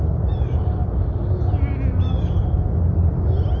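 Short animal calls repeat every second or two, two of them sliding down in pitch, over a steady low rumble.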